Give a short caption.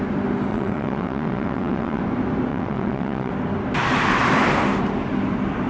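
Motorway traffic noise at a toll plaza.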